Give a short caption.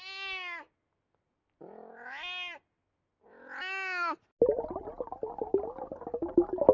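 Fishing cat meowing.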